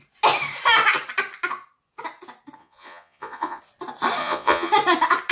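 A young girl laughing in several bouts with short breaks between them.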